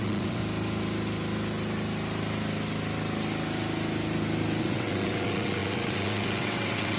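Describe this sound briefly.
Richpeace multi-needle quilting line running: a steady mechanical hum of motors with a noisy clatter of the needle mechanism.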